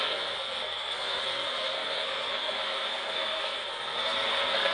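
The ScaleART MAN TGS 8x8 RC dump truck reversing under radio control: a steady mechanical whir from its electric drive motor and gearboxes, dipping slightly about a second in and rising again near the end.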